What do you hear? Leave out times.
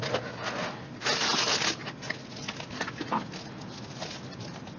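Hands unpacking a cardboard box of printed circuit boards: scattered clicks and rustles of cardboard and a bubble-wrap bag.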